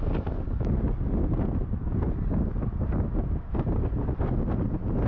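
Steady rumble of a moving car heard from inside the cabin, with wind buffeting the microphone.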